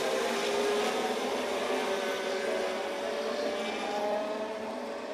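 Pack of Formula 1 cars with 1.6-litre turbocharged V6 hybrid engines running at speed, several engine notes overlapping over a hiss. The sound fades over the last few seconds as the field moves away.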